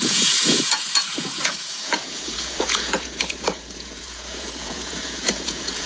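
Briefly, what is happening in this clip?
Metal ladle stirring minced-meat filling in a pot over a wood fire: a steady sizzling hiss with scattered sharp clinks and scrapes of the ladle against the pot.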